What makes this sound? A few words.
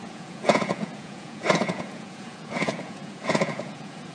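transmission bearing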